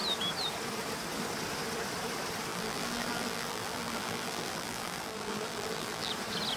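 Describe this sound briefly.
Steady rush of a cascading waterfall.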